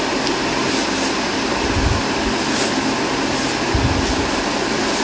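Steady whooshing noise of a running electric fan, with faint crinkles of a thin plastic bag being handled and opened, and two soft low thumps about two seconds apart.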